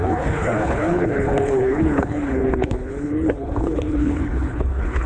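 Enduro dirt bike engine heard from onboard, revving up early, held under throttle, then dropping in pitch a little over halfway through as the throttle eases or it changes gear. A few sharp knocks from the bike over the rough dirt track, over a steady low rumble.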